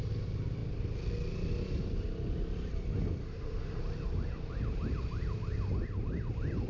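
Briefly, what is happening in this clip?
KTM Duke motorcycle riding through town, its engine rising in pitch a few times as it accelerates under heavy wind buffeting on a GoPro mic in a waterproof case.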